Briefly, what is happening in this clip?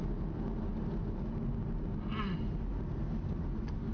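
Steady low road and tyre rumble inside the cabin of a moving VinFast electric taxi, with no engine note.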